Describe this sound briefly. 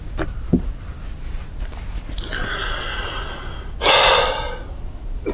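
A man breathing close to the microphone.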